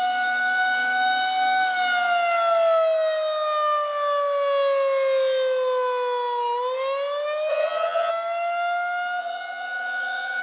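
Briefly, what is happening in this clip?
Federal Signal 2001-130 rotating electromechanical siren sounding the attack (alert) signal.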